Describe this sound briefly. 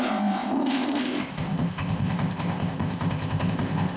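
Several engines in turn. First a small engine runs at a steady pitch.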